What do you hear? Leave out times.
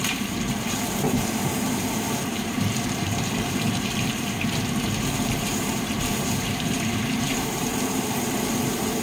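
Kitchen tap running into the sink while green onions are rinsed by hand.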